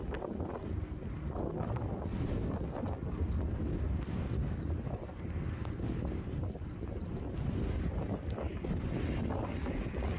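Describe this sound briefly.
Wind buffeting the microphone of a moving e-bike: a low, rushing noise that swells and drops in irregular gusts.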